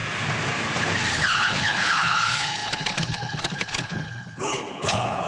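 SUVs skidding to a stop on a dirt yard, with tyres squealing in wavering sweeps, followed by a run of sharp clicks and a few knocks.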